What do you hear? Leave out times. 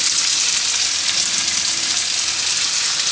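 Whiting fillets and onions frying in butter in a pan: a steady sizzling hiss with an occasional sharp pop.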